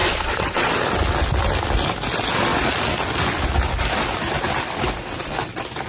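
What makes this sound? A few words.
plastic bag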